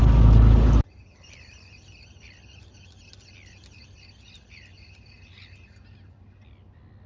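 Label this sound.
outboard motor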